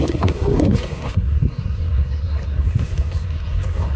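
Bicycle rolling over a rough dirt track: a steady low road rumble with sharp knocks and rattles from the bike and its handlebar mount over the bumps, mostly in the first second or so, then a quieter rumble.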